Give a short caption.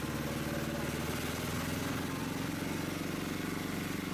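Small tractor engine pulling a loaded trailer through mud, running steadily under load.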